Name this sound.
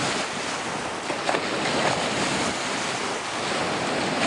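wind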